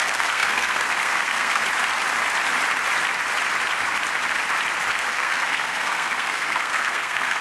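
Theatre audience applauding: steady, sustained clapping from a large crowd.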